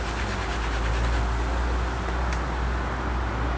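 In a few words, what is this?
canvas scraping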